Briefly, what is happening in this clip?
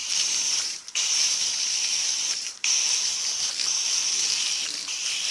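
A foam gun's jet of water and thin soap hissing and splattering on a car's door panel and window glass.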